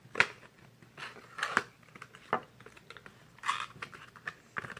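A metal fidget spinner and its cardboard box being handled as the spinner is fitted back into its packaging: a handful of sharp clicks and taps, with a short rustle about three and a half seconds in.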